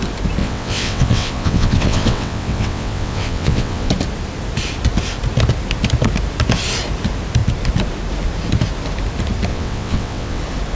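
Computer keyboard typing: irregular runs of keystroke clicks with short pauses between them.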